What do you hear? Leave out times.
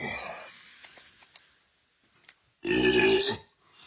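Three long, loud belches.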